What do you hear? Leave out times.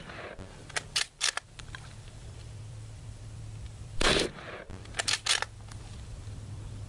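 Short Magazine Lee Enfield No.1 Mk.III* bolt-action rifle firing .303 British surplus rounds.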